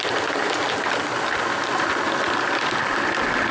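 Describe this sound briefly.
OO gauge model trains running on the layout: a rapid, irregular clicking of small metal wheels over rail joints and points, over a faint steady electric motor whine.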